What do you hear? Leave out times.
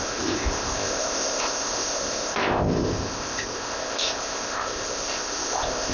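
Steel pry bar knocking and clanking against old nails and the wall as the nails are levered out: a string of sharp knocks.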